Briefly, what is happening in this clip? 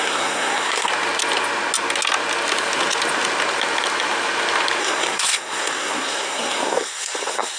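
Plastic reservoir being worked loose from its mounting by hand: a run of sharp plastic clicks, knocks and rattles.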